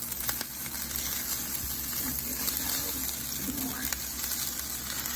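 Vegetable fried rice with baby spinach sizzling in a stainless steel skillet while it is stirred with a wooden spoon: a steady hiss with a few light scrapes of the spoon.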